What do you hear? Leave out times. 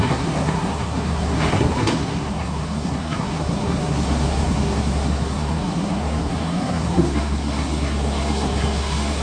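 Caterpillar E200B hydraulic excavator's diesel engine running steadily under load as it digs wet river mud.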